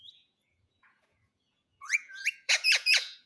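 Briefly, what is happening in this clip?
Indian ringneck parakeet calling: two faint short whistles.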